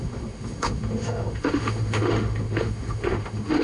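Chewing and crunching a bite of a Heath bar, brittle toffee in milk chocolate, heard as a handful of short, separate crunches.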